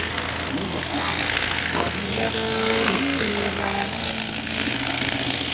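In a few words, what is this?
airplane engine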